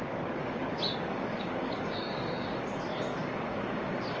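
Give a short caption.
Fast, choppy river water rushing steadily over a rocky bed, with scattered short, high bird chirps.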